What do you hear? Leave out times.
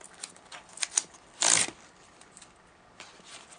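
Silver foil wrapper of a hockey card pack being torn open and crinkled by hand.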